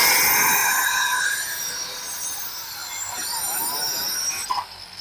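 Hasston ART 3110-001 1200-watt marble cutter with a diamond blade grinding through a clay roof tile, the motor whining at a high pitch over the rasp of the cut. The noise eases and dips briefly about five seconds in, then rises again.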